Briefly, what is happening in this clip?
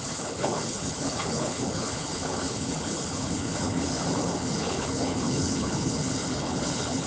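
Loaded narrow-gauge grain hopper wagons rolling steadily past, a continuous rumble and hiss of steel wheels on rail with a few faint clicks.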